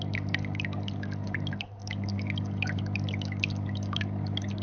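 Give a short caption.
Aquarium air bubbler sending up a constant stream of small bubbles that pop and drip at the surface, over the steady vibrating hum of a fish tank filter.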